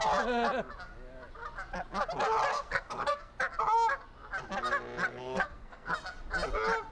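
Canada geese honking over and over in quick succession. These are angry, threatening honks at a person who has come too close, the lead goose ready to attack.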